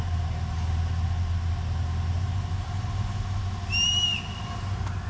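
Off-road competition truck's engine idling steadily with a low hum. About three and a half seconds in, a single short high whistle sounds over it.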